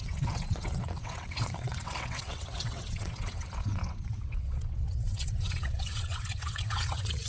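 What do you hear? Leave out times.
Water trickling and dripping as hands rub and wash scaled fish in a woven bamboo basket, with many small clicks and scrapes throughout.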